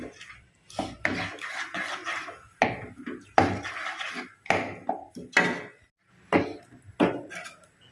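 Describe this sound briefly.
Steel ladle stirring thick curry masala in a pan, scraping and clinking against the pan in irregular strokes as ginger-garlic paste is mixed in.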